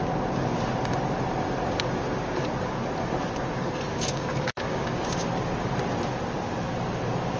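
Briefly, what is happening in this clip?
Car engine and tyre noise heard from inside the cabin while driving: a steady drone with a low engine hum.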